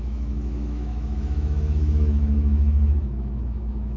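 A low mechanical rumble over a steady hum, growing louder for about two seconds and then cutting off suddenly a little after three seconds in.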